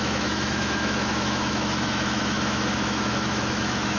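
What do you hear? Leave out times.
An engine idling steadily with a constant low hum that does not change in pitch.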